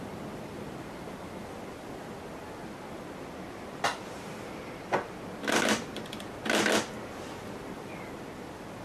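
A make-up brush working powder eyeshadow in its pans: about six short scrubbing and tapping sounds in the middle, the last four in two quick pairs, over quiet room tone.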